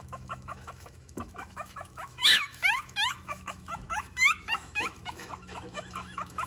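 Three-week-old French bulldog puppies crying with many short, high squeaks, several a second, louder from about two seconds in. They are being weaned off their mother.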